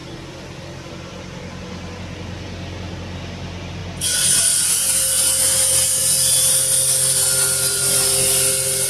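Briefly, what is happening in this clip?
Crystal-ball grinding machines running with a steady hum.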